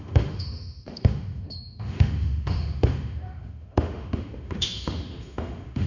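Basketballs bouncing on a gym floor, a loud bounce about every second, with short high squeaks of sneakers on the court in between.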